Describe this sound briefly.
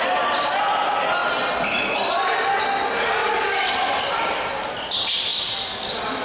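Basketball game sound in a large hall: spectators shouting and calling, with a basketball bouncing on the court floor.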